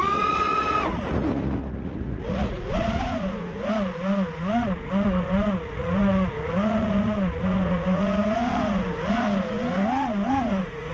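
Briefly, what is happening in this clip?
Racerstar 2205 2300 kv brushless motors of a GEPRC VX250 FPV racing quadcopter, spinning DAL 5045 three-blade bullnose props, whining with a pitch that wavers constantly with the throttle.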